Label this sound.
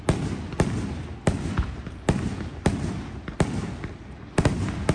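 fireworks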